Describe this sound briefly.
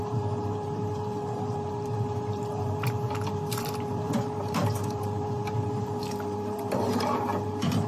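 A steady two-note electrical or machine hum.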